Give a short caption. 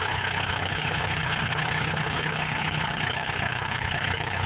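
Mercedes-Benz OM314 four-cylinder diesel engine idling steadily, running again after more than twenty years laid up.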